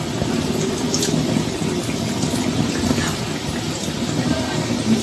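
Bakarwadi rolls deep-frying in hot oil in a steel kadhai on a low flame: a steady sizzle and bubbling, with a few small crackles as more pieces go into the oil.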